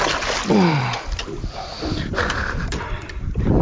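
Water splashing as a hooked Spanish mackerel thrashes at the surface beside the boat and is gaffed. Low knocks and thumps come near the end as the gaffed fish is hauled over the side.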